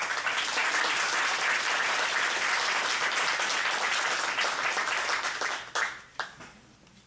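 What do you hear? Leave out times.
Dinner-theatre audience applauding.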